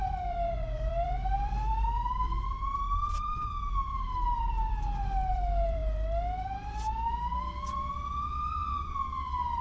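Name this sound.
siren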